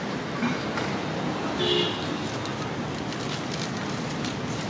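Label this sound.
traffic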